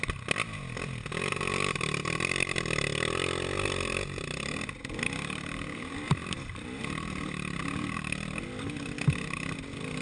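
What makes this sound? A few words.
dirt bike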